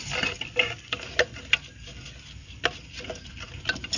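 Scattered sharp clicks and taps from LED floodlight housings and plug ends being handled and set down.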